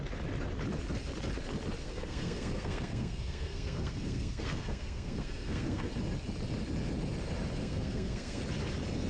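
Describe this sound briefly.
Steel hardtail mountain bike riding fast over a dirt singletrack: a continuous rumble of tyres on the trail with a dense clatter of small knocks and rattles from the bike over bumps, and wind rushing over the microphone.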